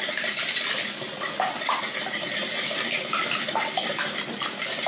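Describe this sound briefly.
Wire whisk beating raw eggs in a glass mixing bowl: a steady swish with many quick clicks of the wires against the glass.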